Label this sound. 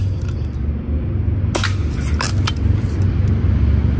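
BB gun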